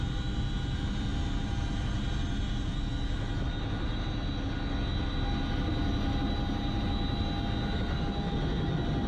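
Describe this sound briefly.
Cabin noise inside a CH-47 Chinook helicopter in flight: a loud, steady drone from its twin turboshaft engines and tandem rotors, with several steady whining tones over it.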